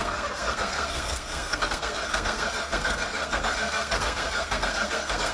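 Starter cranking the 1970 Plymouth 'Cuda's 383 V8 steadily for about six seconds without it catching. The engine has spark and fuel but won't fire, which the mechanic takes to mean it is probably flooded.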